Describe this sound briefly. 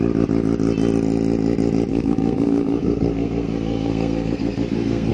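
Kawasaki Z800's inline-four engine running at a steady idle.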